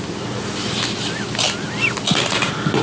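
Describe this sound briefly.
Hollow plastic ball-pit balls clicking and knocking together as a baby handles them: a few light taps.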